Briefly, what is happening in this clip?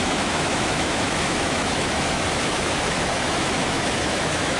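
Stream water pouring over a rock ledge in a small cascade: a steady, even rush of falling water.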